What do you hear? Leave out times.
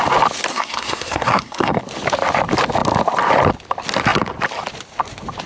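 Dry brush and twigs crackling and rustling against a body-worn camera as an animal pushes through tangled undergrowth, with quick footsteps.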